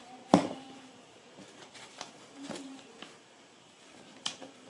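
Handling noise from hands working inside a suitcase's fabric lining at the handle mount: a few sharp knocks and clicks, the loudest about half a second in and another near the end.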